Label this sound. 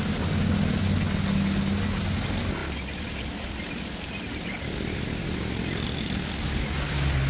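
duck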